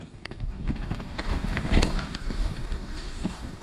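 A horse's hooves clip-clopping on a tarmac lane, irregular knocks over low wind rumble on a moving microphone.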